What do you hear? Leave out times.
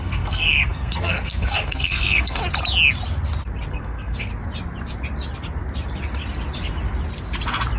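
Small aviary finches and softbills chirping and calling: short, high chirps scattered throughout.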